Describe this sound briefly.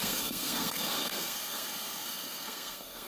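Wind rushing over a helmet camera and a rider sliding over snow.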